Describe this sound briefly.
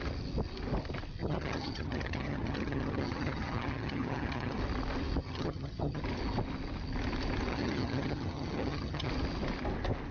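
Mountain bike descending a dirt singletrack: tyres rolling over dirt with frequent clicks and knocks from the bike over bumps, and wind buffeting the microphone. A steady high buzz, typical of the rear hub's freewheel while coasting, drops out now and then.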